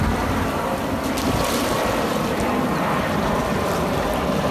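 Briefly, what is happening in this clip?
Wind buffeting the microphone, with waves lapping against the rocks of a jetty; a steady rush of noise throughout.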